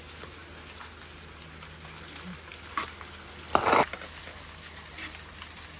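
Steady patter of light rain, with a brief loud clatter about three and a half seconds in.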